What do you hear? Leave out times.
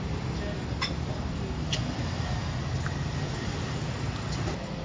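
Street-food stall ambience: a steady low rumble with a few sharp clicks and taps scattered through it, and faint voices in the background.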